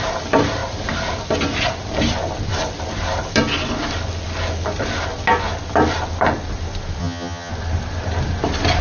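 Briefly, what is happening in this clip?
Chickpeas and onion frying in oil in a nonstick pan, with a steady sizzle, while a wooden spoon stirs them: irregular scrapes and knocks of the spoon against the pan.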